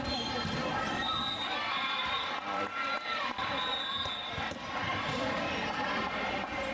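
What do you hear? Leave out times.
Indoor volleyball rally: players' sneakers squeak on the court floor and the ball is struck a few times, over continuous calls and chatter from players and spectators.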